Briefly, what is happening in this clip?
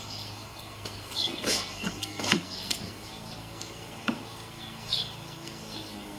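Outdoor ambience: small birds chirping on and off over a steady low hum.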